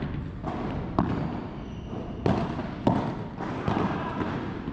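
Padel rally: a ball struck by padel rackets and bouncing on the court, heard as a series of sharp knocks about a second apart.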